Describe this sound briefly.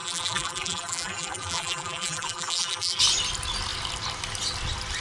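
A shed full of small cage birds chirping and squawking continuously over a steady hum, with water trickling.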